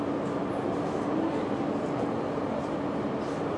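Busy railway station concourse ambience: a steady, dense din of the hall with a steady low hum running through it that fades out near the end.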